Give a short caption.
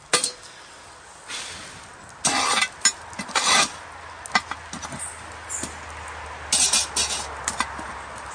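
A metal poker scraping and knocking against a cast-iron Dutch oven lid as ash and embers are cleared off it, in irregular strokes with clinks of metal on iron.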